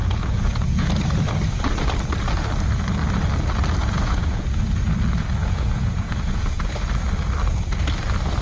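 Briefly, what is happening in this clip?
Wind buffeting the camera microphone during a fast mountain bike descent, a steady heavy rumble mixed with the hiss of tyres on a dirt trail.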